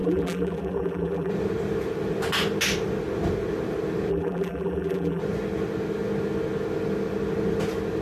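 A steady machine-like hum in a small room, with two sharp clicks in quick succession about two and a half seconds in.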